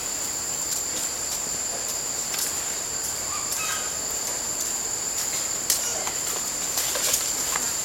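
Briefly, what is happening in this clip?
Steady high-pitched insect drone.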